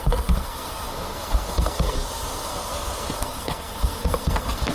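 Irregular sharp clicks of a computer keyboard and mouse, about ten in small clusters, as a short label text is typed and set, over a steady background hiss.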